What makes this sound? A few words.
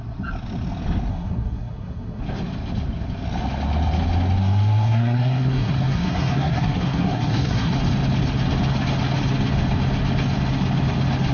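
combine harvester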